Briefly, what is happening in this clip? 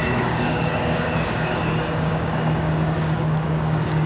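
Double-stack intermodal freight train rolling away on the mainline.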